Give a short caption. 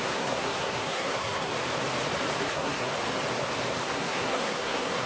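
Stream water rushing steadily over rocks, a dense, even rush.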